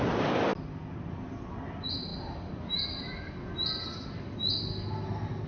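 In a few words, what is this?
birds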